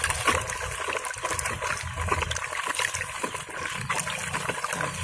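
A bare hand stirring fertilizer into water in a plastic bucket: faint swishing and dribbling of water with small splashes, as the granules are worked until they dissolve.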